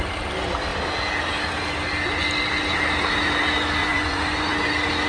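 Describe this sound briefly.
Radio-controlled Hobby Engine Southampton model tug running on the water.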